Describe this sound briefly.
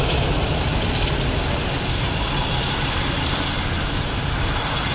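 Steady rain hiss.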